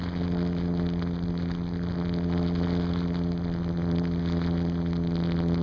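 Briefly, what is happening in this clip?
RC plane's motor and propeller running with a steady drone at near-constant throttle, heard through a camera taped to the airframe, with wind rushing over the microphone.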